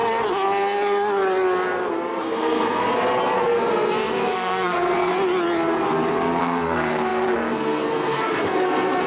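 Racing motorcycle engines at high revs, several engine notes at once, their pitch rising and falling over a few seconds at a time as they accelerate and pass.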